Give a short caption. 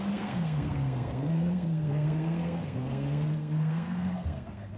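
Rally cars passing one after another on a special stage. Each engine revs hard, its pitch rising and falling through gear changes, and there are several separate passes with short lulls between.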